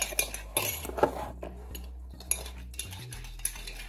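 Metal teaspoon stirring coffee and sugar in a ceramic mug, clinking against its sides: quick clinks in the first second and a half, then a few scattered ones.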